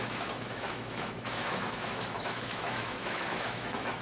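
Nylon sleeping-bag shells rustling and swishing softly as they are handled and smoothed into place, a little louder about three seconds in.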